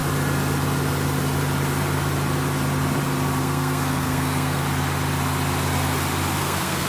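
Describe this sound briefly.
Steady diesel engine drone of farm machinery harvesting wheat, with an International 1420 axial-flow combine running close alongside. It holds an even low pitch throughout.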